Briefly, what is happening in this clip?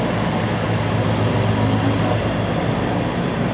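Diesel truck engine idling steadily, an even low hum that does not change.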